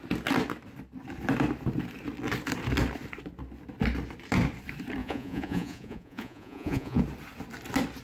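Cardboard box being pulled open by hand: the taped flaps tearing loose, scraping and crinkling in irregular bursts, with a few sharper knocks.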